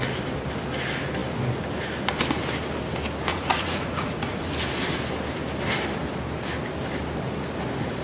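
Tissue foil origami paper crinkling and rustling in the hands as it is folded and creased, in faint, irregular bursts with a few sharper crackles around the middle.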